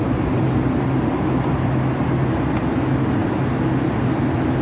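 Steady low mechanical drone with a constant hum, as from running machinery, unchanging throughout.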